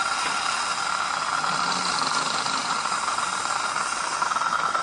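A steady hiss, strongest in the middle of the range, with a faint fluttering texture.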